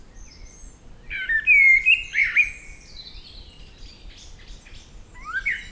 Sound effects > Animals
Subject : A bird in the "Combe du moulin" Date YMD : 2025 04 18 14h10 Location : Gergueil France. Hardware : Zoom H5 stock XY capsule. Weather : Processing : Trimmed and Normalized in Audacity.